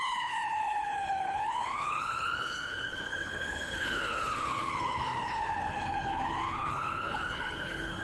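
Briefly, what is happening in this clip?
Police car sirens.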